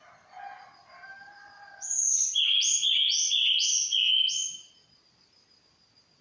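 Caged sulingan songbird singing a loud burst of five quick notes, each sliding down from a high whistle to a lower one. A fainter, lower call comes just before it, and a faint steady high tone runs underneath.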